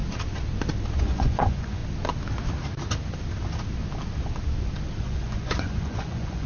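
A few scattered light clicks and taps of paper sheets and a cardboard cover being handled as a needle and thread are worked through a stack of pages, over a low steady hum.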